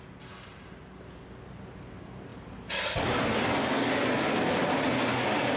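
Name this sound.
heat shrink gun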